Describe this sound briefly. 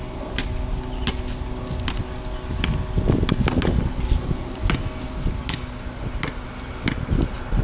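A basketball being dribbled on an asphalt driveway.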